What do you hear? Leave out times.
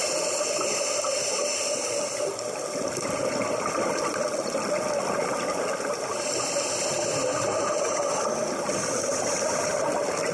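Scuba diver breathing underwater through a regulator.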